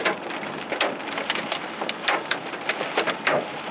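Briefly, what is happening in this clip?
Steady road and wind noise inside a moving vehicle.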